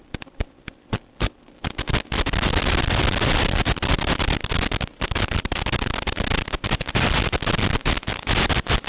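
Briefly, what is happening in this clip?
Static from an analog FPV video receiver as the drone's video signal breaks up.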